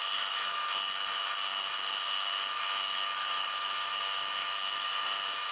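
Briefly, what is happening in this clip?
Metal lathe spindle spinning a single-point fly cutter that cuts a bevel gear tooth: a steady high-pitched whine with cutting noise.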